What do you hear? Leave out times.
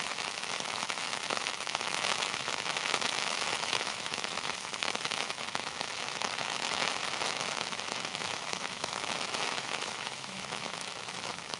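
Heavy rain hitting an umbrella held overhead.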